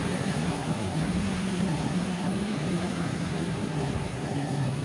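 Steady road traffic: a continuous low engine hum of passing vehicles under an even wash of noise.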